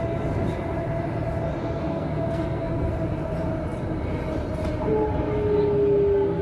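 Delhi Metro train running along an elevated track, heard from inside the carriage: a steady rumble with a motor whine that slowly drops in pitch. A second, lower whine joins about four and a half seconds in, along with a few faint clicks.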